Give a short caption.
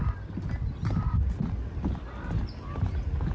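Footsteps walking along a wooden boardwalk and a dirt path, an irregular run of soft thumps, with rustle from a hand-held camera.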